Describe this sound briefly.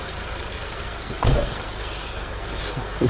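Pickup truck engine running low and steady as the truck pulls away towing a trailer.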